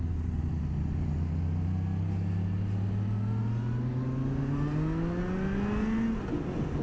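Motorcycle engine accelerating under load, heard from the rider's seat: its pitch climbs steadily for several seconds, then drops abruptly near the end.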